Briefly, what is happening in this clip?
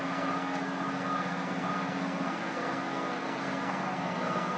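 Diesel engines of a CAT 6030 hydraulic mining excavator running steadily.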